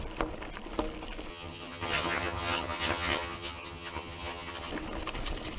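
Mountain bike tyres crunching and rattling over loose rocks and dry leaves on a dirt trail, with the bike clattering over the bumps; the rattling grows denser and louder about two seconds in for a second or so.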